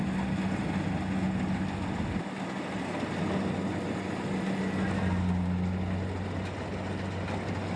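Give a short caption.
Kubota DC-70 Plus combine harvester's diesel engine running steadily under load while it cuts rice, a low hum with dense mechanical noise over it; the engine note shifts abruptly a few times.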